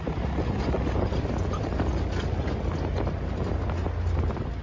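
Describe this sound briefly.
Off-road vehicle's engine running under way on a dirt trail, its pitch rising and falling as the throttle changes, over tyre and wind noise with frequent short knocks over bumps.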